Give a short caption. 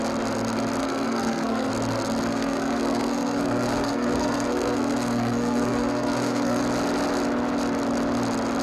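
Lawnmower running steadily while mowing, heard up close from on the mower itself.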